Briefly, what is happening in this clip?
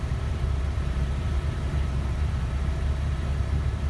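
Helicopter in flight heard from inside the cabin: a loud, steady low drone of rotor and engine, with a few faint, steady whining tones above it.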